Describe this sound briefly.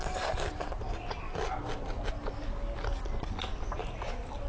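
Close-miked eating sounds: wet chewing and sharp mouth clicks, with fingers scraping and mixing rice on a steel plate.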